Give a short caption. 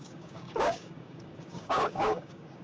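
A dog barking.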